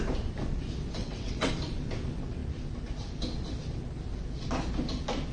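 One-handed trigger bar clamp being squeezed tight, giving a few faint, irregular ratcheting clicks as it draws the planer's infeed table up flat against a sled.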